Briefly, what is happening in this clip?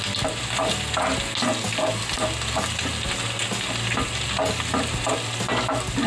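Minced garlic and pork belly sizzling in rendered pork fat in a stainless steel pan, stirred with a spatula that scrapes and clicks irregularly against the pan.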